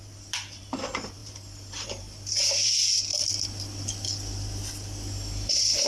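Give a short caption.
Fennel seeds tipped into a stainless steel mixer-grinder jar: two short pattering rustles.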